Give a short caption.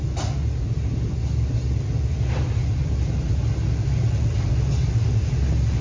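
Forge furnace running under its air blast, a loud, steady low roar.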